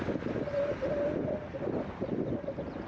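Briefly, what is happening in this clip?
Jet engines of a Boeing 787 airliner running on the runway: a loud, steady rumble with wavering whining tones, buffeted by gusts of wind on the microphone.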